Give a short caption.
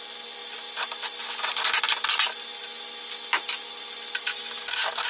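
Irregular rubbing and scraping on a wooden end-grain cutting board.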